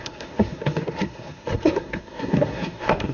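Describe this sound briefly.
Plastic glovebox of a Nissan Juke being worked back into its opening in the dashboard by hand: irregular plastic clicks, knocks and rattles, with a few sharper knocks among them.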